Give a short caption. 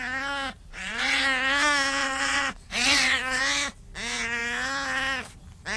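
Sea otters calling.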